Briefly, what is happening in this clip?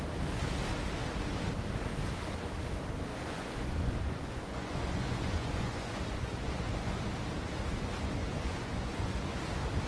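Wind buffeting the microphone: a loud, gusty rushing noise that swells and eases.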